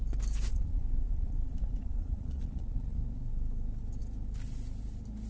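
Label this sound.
car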